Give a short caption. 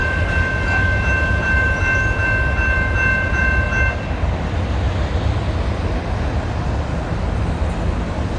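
Distant freight train rumbling low and steady as it moves away down the line.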